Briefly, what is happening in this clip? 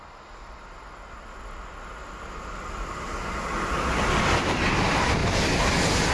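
SNCF Z 56300 electric multiple unit approaching and passing through the station at speed.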